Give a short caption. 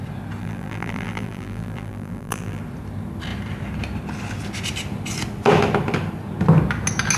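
Handling noise of a steel drill bit and a right-angle drill adapter.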